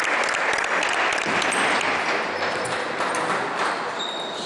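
Clapping for about the first second and a half, then a table tennis rally: the ball clicking off bats and table, with a few short high shoe squeaks on the court floor near the end.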